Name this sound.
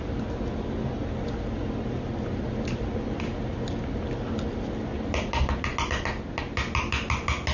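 cutlery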